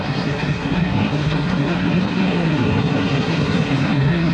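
Empty intermodal well cars and spine cars of a freight train rolling past, steel wheels running on the rails in a steady, continuous noise.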